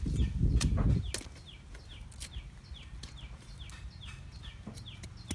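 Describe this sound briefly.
A knife chopping and shaving the rind off a stalk of purple sugarcane: a series of sharp, irregular clicks and cuts.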